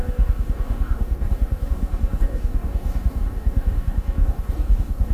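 A low, steady rumble with a fast, even pulse, like a motor or engine running.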